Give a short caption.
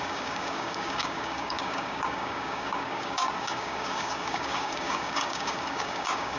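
Screwdriver driving the mounting screws of a duplex receptacle into a metal electrical box: scattered small metallic clicks and scrapes of the tool on the screws and box.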